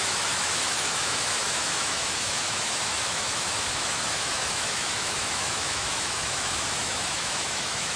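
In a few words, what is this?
wind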